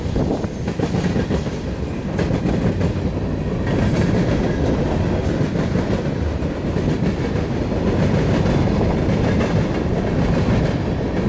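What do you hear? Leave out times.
Freight cars of a passing train rolling by at close range: steel wheels on the rails making a loud, steady rumble.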